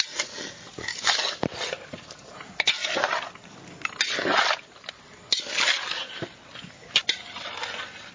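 A metal utensil stirring chunks of raw vetki fish coated in salt and turmeric in a large aluminium bowl: repeated wet scraping sweeps about every second and a half, with sharp clinks of metal against the bowl.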